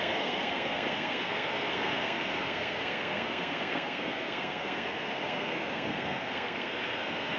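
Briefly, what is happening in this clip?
Heavy North Sea surf breaking and rushing in a steady roar of white water.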